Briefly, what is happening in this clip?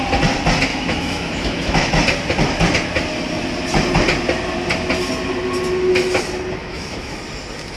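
A JR 383 series electric limited-express train pulls away from the platform, its motors whining in rising tones as it gathers speed.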